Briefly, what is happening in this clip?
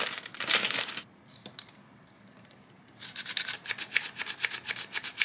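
Close handling sounds: two light knocks, a loud burst of rustling or crinkling.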